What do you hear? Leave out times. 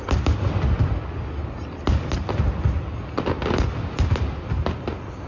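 Fireworks display.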